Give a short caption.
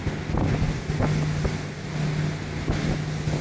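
Tour boat's motor running at a steady pitch.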